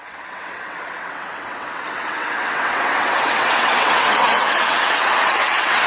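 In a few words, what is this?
aircraft engine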